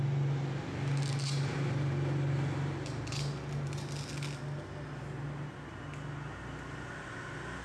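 A few light clicks and taps of small hard objects being handled: one sharp click about one and a half seconds in, then a short cluster around three and a half to four and a half seconds in, over a low steady hum.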